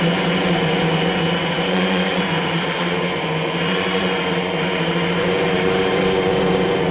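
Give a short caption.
Quadcopter's electric motors and propellers buzzing with a steady hum in flight, heard from a camera mounted on its frame.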